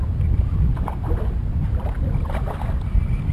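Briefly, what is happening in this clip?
Low wind rumble on the microphone with water lapping against a kayak's hull.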